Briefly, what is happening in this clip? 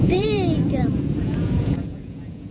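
Steady low rumble of an airliner cabin in flight.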